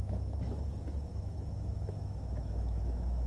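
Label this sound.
wind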